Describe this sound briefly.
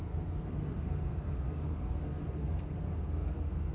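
Steady low rumble of the car's engine and road noise, heard from inside the cabin while driving through a road tunnel with traffic around.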